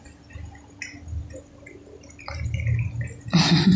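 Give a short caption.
A cat eating a treat off a tile floor: faint wet licking and chewing clicks.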